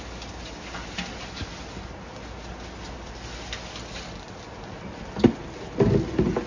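Water being poured into a blender jar packed with kale, a faint patter, followed about five seconds in by a few sharp knocks and clatter as the jar is handled.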